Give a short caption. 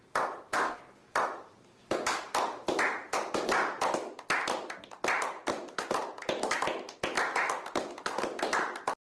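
A slow clap by a small group.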